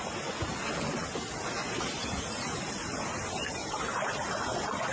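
Vultures squabbling at a carcass: a dense, steady rustle.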